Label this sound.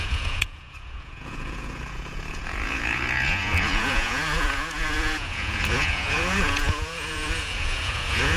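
dirt bike engine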